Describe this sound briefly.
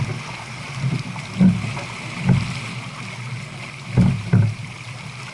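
Water rushing and splashing past the hull of a J/24 keelboat running downwind at about 7 knots, with irregular low thumps throughout.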